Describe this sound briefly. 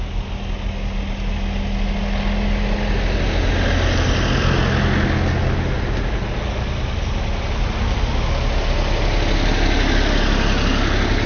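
Tractor engines passing one after another on a procession, several in turn. Each swells louder as it comes past and fades as it goes, over a steady engine hum from the tractors following behind.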